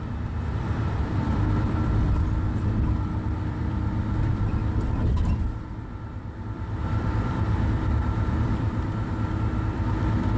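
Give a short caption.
Mercedes-Benz Citaro C2 bus's OM 936 six-cylinder diesel idling at standstill.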